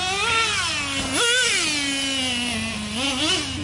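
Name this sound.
RC car engine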